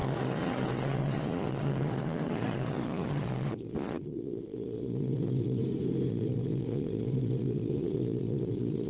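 Steady drone of a light aircraft's engine and propeller heard from inside the cabin as the plane descends to land. About three seconds in, the high hiss cuts out abruptly and leaves a muffled low drone.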